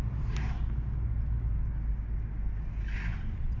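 Steady low rumble of road and engine noise heard inside a moving car, with two brief rushing sounds, one about half a second in and one about three seconds in.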